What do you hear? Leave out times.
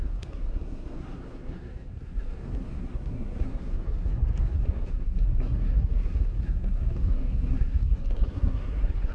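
Mountain bike descending a dirt singletrack: wind buffeting the camera microphone over a rumble of tyres.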